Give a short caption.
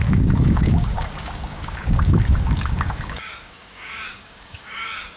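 Water trickling, dense and crackly.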